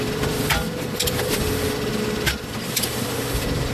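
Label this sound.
desoldering pump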